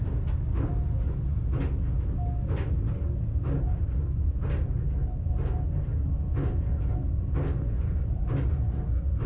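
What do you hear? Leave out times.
Vintage electric train running on the track: a steady low rumble of wheels and motors, with irregular clicks and knocks as the wheels cross rail joints and points.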